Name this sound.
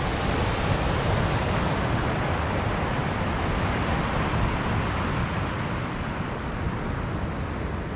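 lake waves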